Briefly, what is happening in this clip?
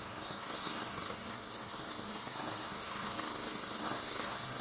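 Eurocopter EC135/Airbus H135 helicopter running on the ground with its rotors turning.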